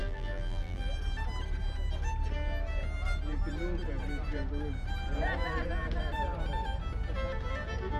berlin, maybachufer: speakers corner neukölln - busker with an ancient instrument
Berlin Maybachufer, weekly market, busker, ambience.
field radio - an ongoing experiment and exploration of affective geographies and new practices in sound art and radio.
(Tascam iXJ2 / iPhoneSE, Primo EM172)
Berlin, Germany, 7 May 2019, 15:00